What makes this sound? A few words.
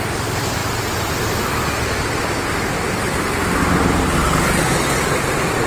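river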